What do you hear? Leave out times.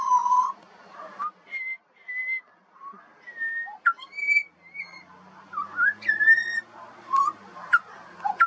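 Juvenile pied butcherbird singing: a run of short, clear whistled notes, some sliding up or down in pitch, in quick phrases with brief pauses between them.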